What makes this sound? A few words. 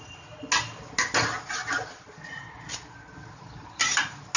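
spatula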